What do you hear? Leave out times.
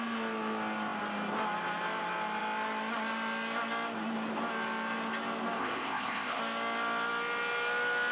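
Renault Clio Sport's four-cylinder engine heard from inside the cabin, run hard at high revs up a hillclimb.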